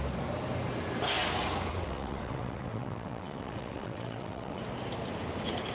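City street traffic, engines running steadily, with a short sharp hiss of a bus's air brakes venting about a second in.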